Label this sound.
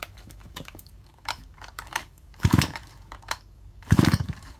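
chainsaw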